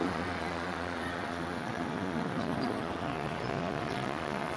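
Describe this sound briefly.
Road traffic pulling away across a railway level crossing: motor-vehicle engines and tyres.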